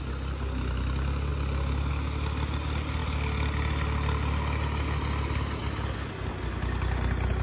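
Farm tractor's diesel engine running steadily with a deep, low engine note as it hauls a trailer loaded with sacks of wheat.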